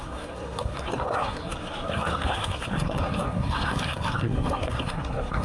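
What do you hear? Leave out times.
Wind buffeting the microphone as a steady low rumble, with many small scattered clicks and knocks from handling plastic bait buckets and a rope.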